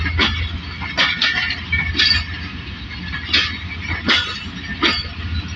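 Passenger train coaches rolling slowly past, a low rumble under sharp metallic wheel clicks about once a second, some in quick pairs, as the wheels pass over rail joints.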